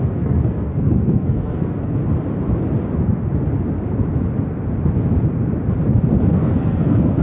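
Steady low rumble of several Lockheed Martin C-130J Super Hercules transports' Rolls-Royce AE 2100D3 turboprop engines as the aircraft taxi in line.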